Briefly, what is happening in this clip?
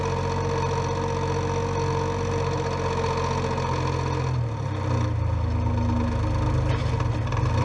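Massey Ferguson 1523 compact tractor's diesel engine running steadily at working speed while scraping, its note shifting slightly a couple of times.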